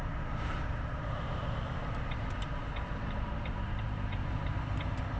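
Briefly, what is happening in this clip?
Volvo FM4 truck's diesel engine running under way.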